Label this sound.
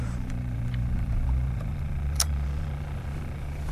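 machine hum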